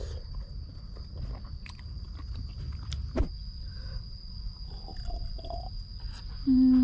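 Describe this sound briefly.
Close-up eating sounds: chewing and utensils scraping.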